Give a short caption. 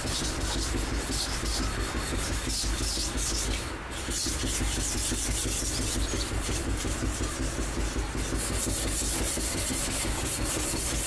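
Naoki Mazaki kurouchi gyuto steel blade rubbed back and forth on an 800-grit sharpening stone: a continuous gritty scraping with a few short pauses.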